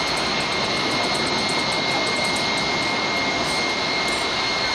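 Steady machinery noise: an even rushing sound with a constant high-pitched whine over it, without a break, like a jet engine or turbine running.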